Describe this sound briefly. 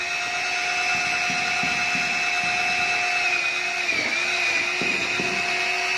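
Electric power tool motor running at high speed with a steady high whine. Its pitch dips briefly several times as it takes load.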